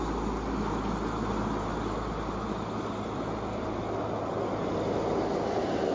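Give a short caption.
Heavy diesel trucks and cars passing on a busy road: engine drone and tyre noise that swells as each vehicle goes by, several times.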